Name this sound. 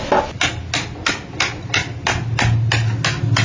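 woodworking tool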